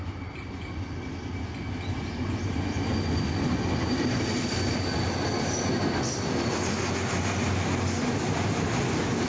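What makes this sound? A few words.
train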